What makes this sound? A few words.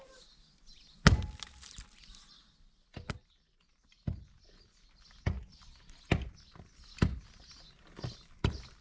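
impacts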